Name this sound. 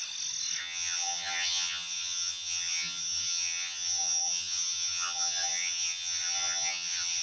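birds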